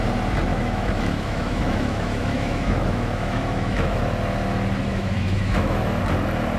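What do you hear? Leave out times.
A car engine running steadily with a deep, even sound, most likely the red box-body Chevrolet coupe's engine.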